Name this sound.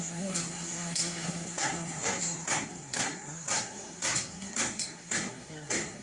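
metal strikes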